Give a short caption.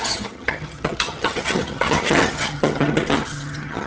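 A cardboard box being opened and handled: irregular rustling, scraping and light taps as a plastic-wrapped baseball and its cardboard insert tray are pulled out.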